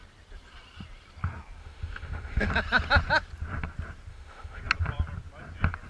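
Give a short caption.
Steady low wind rumble on the microphone, with a few sharp clicks.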